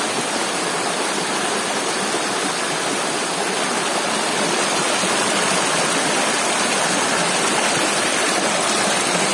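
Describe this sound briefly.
Shallow rocky stream rushing and splashing over stones close by.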